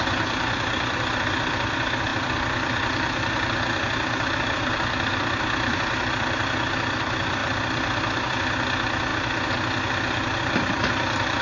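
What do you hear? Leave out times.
A heavy truck engine idling steadily.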